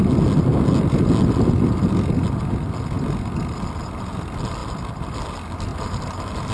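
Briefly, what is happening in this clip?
Wind and road rumble picked up by a handlebar-mounted action camera on a moving bicycle.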